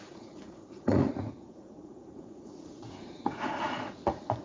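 Handling sounds of a serving plate on a wooden board: one sharp knock about a second in, then a short rustle and two light clicks near the end.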